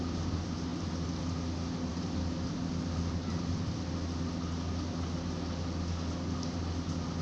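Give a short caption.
Steady rain falling, an even hiss with a constant low hum underneath.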